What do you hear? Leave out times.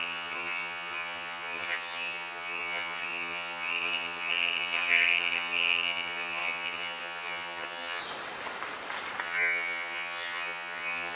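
Night rainforest chorus: a dense run of high, rapidly repeated chirps from calling animals, over the rustle of leaf litter.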